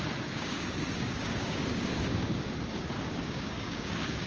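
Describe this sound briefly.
Sea waves washing onto the shore: a steady hiss of surf over a low rumble.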